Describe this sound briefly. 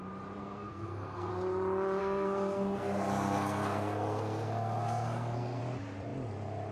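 Several high-performance sports cars accelerating hard on a race circuit, their engine notes climbing through the revs and dropping back at each upshift, one car overlapping the next as they pass.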